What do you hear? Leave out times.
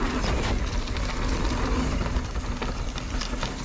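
A mountain bike rolls fast down a dirt trail: wind buffets the action camera's microphone, knobby tyres run over dirt and leaves, and the bike rattles over bumps.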